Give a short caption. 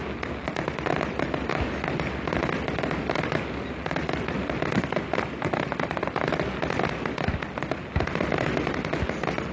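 Fireworks display: a rapid, dense barrage of bangs from bursting aerial shells.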